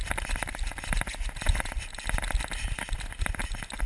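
A person running over gravel and grass, with quick, irregular footfalls and heavy thuds.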